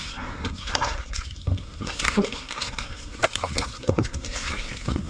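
Water splashing with scattered small knocks and rattles as a small kahawai is brought alongside and scooped out in a landing net.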